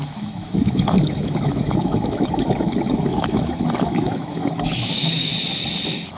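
Scuba diver breathing through a regulator underwater: a long gurgling rush of exhaled bubbles starts about half a second in, and a hissing inhale comes near the end.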